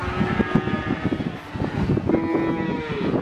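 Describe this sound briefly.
Several cattle mooing, with many long lows overlapping at different pitches.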